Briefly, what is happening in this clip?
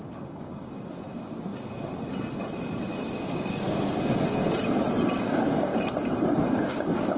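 PCC streetcar No. 7407 running on its rails, a steady rolling rumble with the clatter of its wheels over the track.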